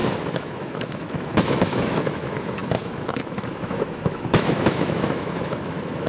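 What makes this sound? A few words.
firework cake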